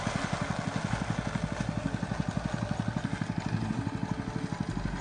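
Engine-driven rice thresher running steadily, its motor giving a rapid, even beat.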